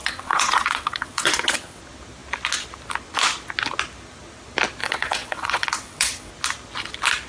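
Small mix packet crinkling and crackling as it is worked at by hand to tear it open, in irregular crackles with short pauses.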